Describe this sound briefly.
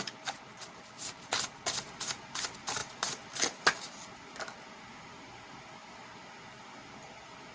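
A deck of reading cards being shuffled by hand.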